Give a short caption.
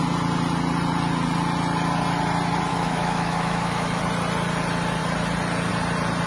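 Small single-cylinder engine running steadily at constant speed, driving a fish-feed pellet machine.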